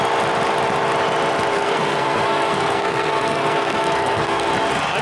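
Arena goal horn sounding one long steady blast for a home goal, over a loudly cheering crowd; the horn cuts off shortly before the end.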